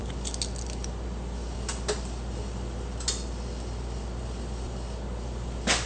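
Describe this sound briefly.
Kitchen work sounds: scattered light clinks of dishes and utensils over a steady low hum.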